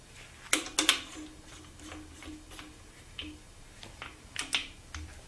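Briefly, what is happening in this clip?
Scattered metallic clicks and ticks of a wrench and socket working on a Subaru EJ257 engine block as the wrist pin access plugs are threaded in and torqued.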